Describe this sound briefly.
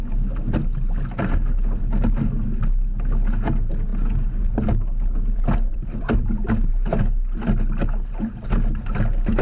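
Optimist dinghy beating through choppy water: irregular slaps and knocks of waves and spray against the hull, over a steady rumble of wind on the microphone.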